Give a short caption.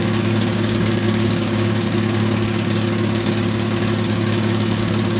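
1962 Allis-Chalmers Gleaner A combine running steadily at one constant speed, its unloading auger emptying the grain tank.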